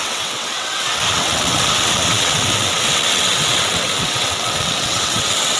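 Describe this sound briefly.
Surf breaking and washing up a sandy beach.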